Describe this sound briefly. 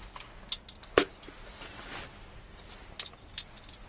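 Scattered knocks and clicks of small toiletry items being handled and set down on a wooden desk.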